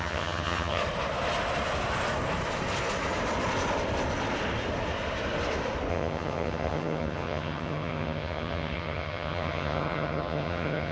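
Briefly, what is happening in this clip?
Boeing 737-700 jet airliner's CFM56 turbofans running on final approach and through touchdown: a continuous loud rumble and whine. Later it gives way to another Boeing 737 taxiing.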